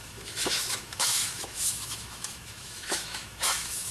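Sheets of 6x6 patterned designer paper being turned over one after another, giving a few soft swishes of paper sliding against paper.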